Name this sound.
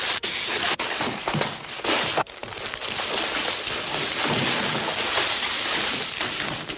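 alarm bell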